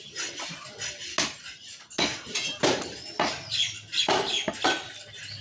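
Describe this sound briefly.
A butcher's cleaver chopping through beef into a wooden log chopping block.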